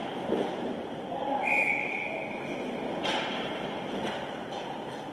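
Ice hockey rink noise of skates, sticks and players, with a couple of sharp knocks and one short, steady referee's whistle blast a little over one and a half seconds in, stopping play as a goal is scored.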